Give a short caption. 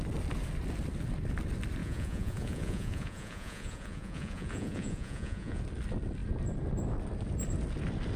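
Wind buffeting the phone microphone while riding a Wowgo AT2 electric skateboard at speed, over the rumble of its air-filled all-terrain tyres on the asphalt.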